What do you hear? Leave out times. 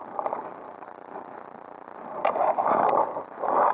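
Close handling noise from a fly fisherman's rod, line and jacket.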